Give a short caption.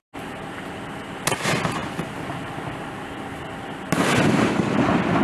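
6-inch Nishiki willow canister shells firing.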